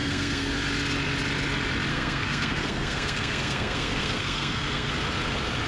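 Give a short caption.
Motorcycle-type engine running steadily at road speed, with wind and road noise from riding alongside.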